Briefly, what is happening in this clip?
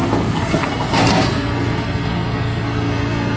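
Kobelco SK60-3 mini excavator's diesel engine running at a steady hum while the boom, arm and swing are worked, with sharp knocks from the machine scattered throughout.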